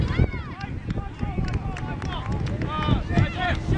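Several short shouts and calls from players and spectators at a soccer game, over a constant low rumble of wind on the microphone.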